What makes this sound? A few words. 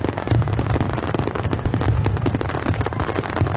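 fireworks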